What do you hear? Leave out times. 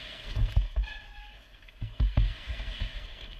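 Mountain bike descending a bermed dirt trail, heard from a helmet-mounted action camera: wind buffeting the microphone in heavy low gusts over the hiss of knobby tyres on packed dirt, with the bike rattling and knocking over bumps and landings.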